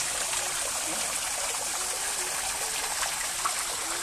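A small stream of water trickling steadily down rocks into a shallow pool.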